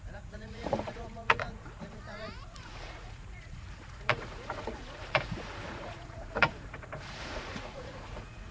Sound effects > Human sounds and actions
250821 071947 PH Fisherman folding fishnet in bangka
Fisherman folding fishnet in a Bangka. I made this recording in the morning, in Tacligan (near San Teodoro, Oriental Mindoro, Philippines), while a fisherman was folding a fishnet in his Bangka (small wooden outrigger canoe), in order to be ready to go fishing. In the background, sea waves, cicadas, some birds, and sounds from the surroundings. Recorded in August 2025 with a Zoom H5studio (built-in XY microphones). Fade in/out applied in Audacity.
Philippines, sea, beach, voices, men, cicadas, people, fisherman, boat, fish, atmosphere, children, fisher, fishing, fishnet, morning, soundscape, waves, birds, fishermen, Tacligan, village, Bangka, field-recording, ambience